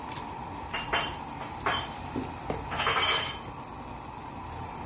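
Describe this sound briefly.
Kitchen tongs clinking against the pan while stirring noodle soup: a few sharp clinks.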